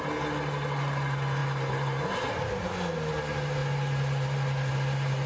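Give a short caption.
Car engine running at a steady pitch.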